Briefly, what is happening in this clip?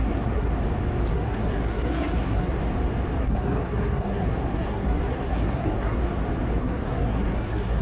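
Steady wind noise on the microphone over a continuous low rumble, with a faint steady hum running underneath.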